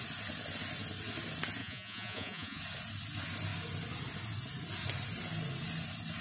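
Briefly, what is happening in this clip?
Gas stove burner hissing steadily under a saucepan of milk, with a couple of light clicks.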